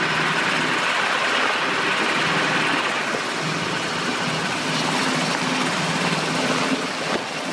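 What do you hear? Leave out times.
Navy Seahawk helicopter's rotor blades and twin turbine engines running loud and steady as it hovers in close to land.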